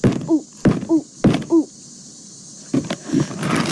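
Hammer striking a box, four hard blows a little over half a second apart, each followed by a short grunt. Then the blows stop, with rustling near the end.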